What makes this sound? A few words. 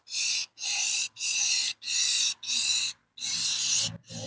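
spray paint can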